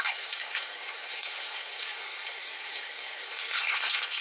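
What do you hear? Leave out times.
A mail package being opened by hand.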